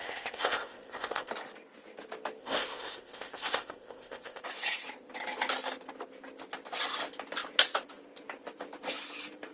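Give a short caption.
Small painted canvases set down and slid by hand across a wooden worktable: a quick irregular run of taps, knocks and scrapes, with a faint steady hum underneath.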